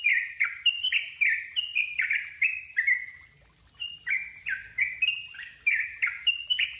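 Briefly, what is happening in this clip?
Yellow-vented bulbul singing fast, tightly packed runs of notes. It sings in four bouts.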